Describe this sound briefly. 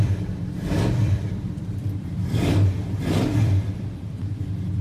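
Small-block 350 V8 of a 1974 Chevrolet C10, with aluminum heads, headers and Flowmaster mufflers, running steadily.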